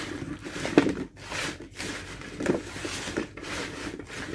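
Hands tossing oiled russet potato chunks on a baking sheet: irregular shuffling and rubbing, with a few sharper knocks of potato against the pan.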